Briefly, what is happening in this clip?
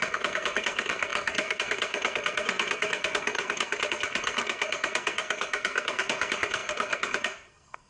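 Handheld stick blender running in a pitcher of raw soap batter (oils and lye solution), blending it to trace.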